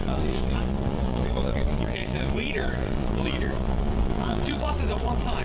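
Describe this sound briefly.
New Flyer D40LF city bus heard from inside while under way: its Cummins ISL diesel and Allison B400R automatic transmission running, the engine note stepping up and down several times. Indistinct voices run over it.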